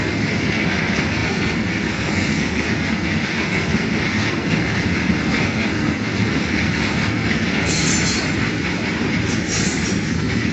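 Loaded hopper wagons of a long freight train rolling past, a steady, loud noise of steel wheels on the rails. Two brief, sharper high-pitched bursts stand out about eight and nine and a half seconds in.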